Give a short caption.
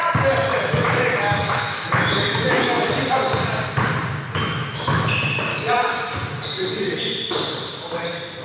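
Players' voices calling out during a basketball game, over a basketball being dribbled on a gym floor, in a large echoing gym.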